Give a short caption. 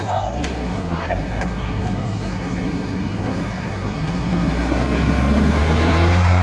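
Coach bus engine labouring up a steep dirt incline.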